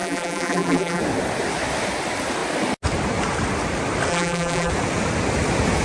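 Ocean surf washing through the shallows: a steady rushing noise, broken by a split-second dropout about two and a half seconds in.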